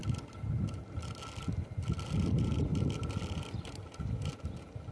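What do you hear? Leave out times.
Wind buffeting the microphone while riding an electric bike at about 13 mph.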